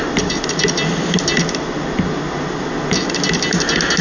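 Handling noise: a soft thump, then two runs of light, quick clicks and scratches from a hand shifting a glass beer bottle close to the microphone.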